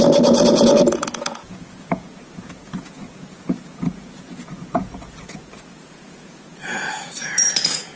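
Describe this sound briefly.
Socket ratchet clicking rapidly as it twists out a stuck bolt, with clinks and scrapes of metal tools.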